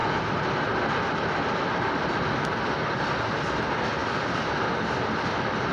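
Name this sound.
train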